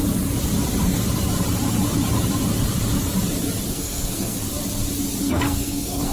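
A handheld fiber laser welding machine's cooling unit and fans running with a steady hum and hiss. There is a single sharp knock about five and a half seconds in.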